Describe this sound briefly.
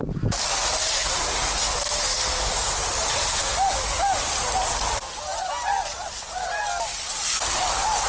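A large flock of waterbirds honking, many short calls overlapping over a steady hiss.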